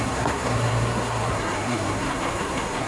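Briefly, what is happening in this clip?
A steady low engine hum runs underneath.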